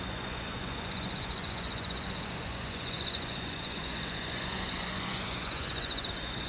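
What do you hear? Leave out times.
Small electric quadcopter (X400) flying, its motors and propellers buzzing steadily.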